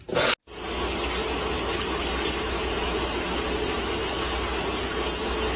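A short sharp sound at the very start, then a steady hissing, rushing noise with a low hum underneath that runs unchanged.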